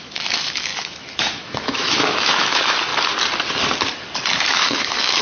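Clear plastic bag crinkling and rustling as it is handled, with small clicks and one sharper click about one and a half seconds in.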